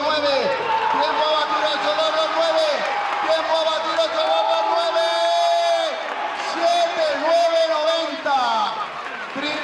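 A man's voice speaking continuously, an excited live commentary with some long drawn-out notes.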